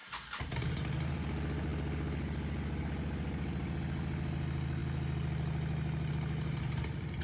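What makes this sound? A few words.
motorcycle engine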